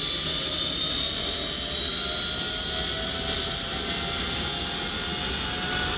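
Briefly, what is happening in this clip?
Ilyushin Il-62M's rear-mounted Soloviev D-30KU turbofan engines running loud, with a whine that climbs slowly and steadily in pitch over a constant rush as the engines spool up.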